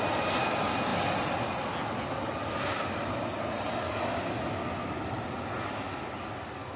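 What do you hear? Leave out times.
Airliner's engines as it passes by.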